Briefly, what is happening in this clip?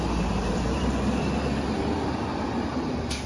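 Garbage truck at work.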